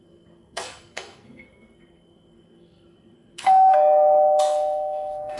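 A few light clinks of a serving utensil against a ceramic bowl. Then, past the halfway mark, a two-tone doorbell chime rings, a higher note followed by a lower one, both ringing on and fading slowly.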